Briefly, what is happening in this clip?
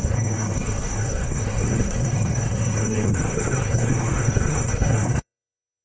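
Steady low engine and road rumble inside a moving vehicle's cab, picked up by the dash camera.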